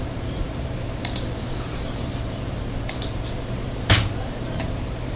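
A handful of separate clicks from a computer mouse and keyboard, the strongest a little past three and a half seconds in, over a steady low hum.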